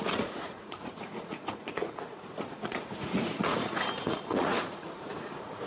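Plastic packaging crinkling and a nylon motorcycle fuel tank bag being handled, with scattered small knocks; the loudest knock comes a little before four and a half seconds in.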